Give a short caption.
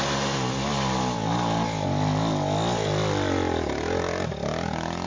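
Off-road trail motorcycle engines revving hard under load as the bikes climb a muddy dirt track. The pitch rises and falls over and over with each burst of throttle.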